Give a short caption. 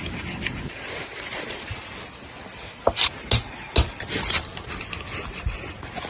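Knife scraping the scales off a large grass carp, a rasping scrape, broken by sharp knocks.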